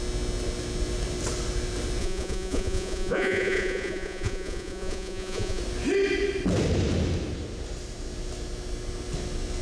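Two short, loud shouts, one about three and a half seconds in and another about six seconds in. The second is followed at once by a heavy thud of a body hitting the mat in an aikido throw and breakfall. A steady hum lies underneath.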